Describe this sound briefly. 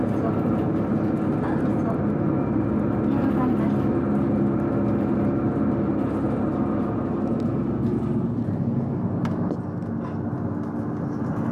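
Steady engine hum and road noise inside a moving route bus's cabin. A single sharp click stands out late on, after which the sound drops slightly.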